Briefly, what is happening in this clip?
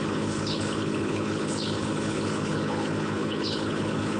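Aquarium pump humming steadily, with water bubbling and a few faint small pops.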